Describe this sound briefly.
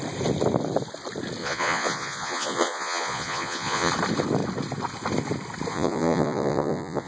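Australian cattle dogs splashing and wading through shallow creek water, in uneven bursts, with wind noise on the microphone.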